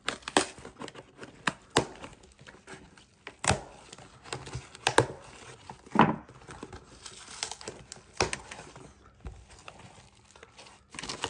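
Cardboard shipping box being opened by hand: packing tape tearing and the flaps pulled back, with crinkling of cardboard and plastic and scattered sharp knocks.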